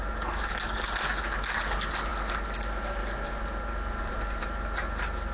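Trading card packs rustling and crinkling as they are handled: short irregular crackles and clicks, busiest in the first couple of seconds and sparser later.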